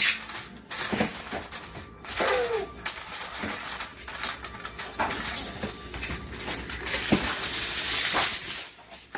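Heavy-duty aluminium foil crinkling and crackling irregularly as it is pressed and folded by hand around a baking pan. A short cry falls in pitch about two and a half seconds in.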